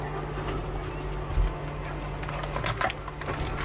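Food-prep handling with a knife on a wooden chopping board: a dull thump about one and a half seconds in and a sharper knock near three seconds, over a steady low hum.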